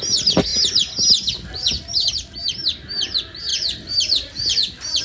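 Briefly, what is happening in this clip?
A box of about ten day-old chicks peeping without pause.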